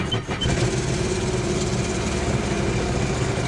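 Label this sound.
personal watercraft engine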